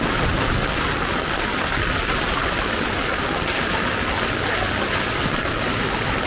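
Heavy rain falling steadily, a dense even hiss with scattered sharper drop ticks.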